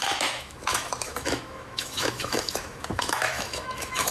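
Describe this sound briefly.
Hard clear ice bitten and chewed close up.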